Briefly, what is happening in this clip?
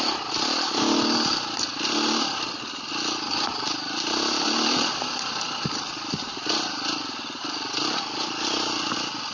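125cc motorcycle running as it is ridden.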